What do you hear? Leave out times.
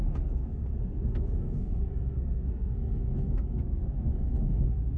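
Chevrolet Colorado Z71 pickup cruising at steady speed: a continuous low rumble of engine and tyre noise, with scattered faint ticks.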